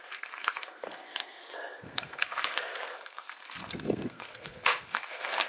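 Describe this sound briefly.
Plastic packaging sleeve crinkling and crackling as a hand handles it and peels at its taped flap, with a few sharper crackles and soft handling bumps.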